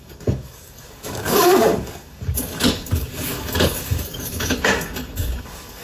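Handling sounds from a person at a front door: a rustle about a second in, then three sharp clicks about a second apart, the last one loudest.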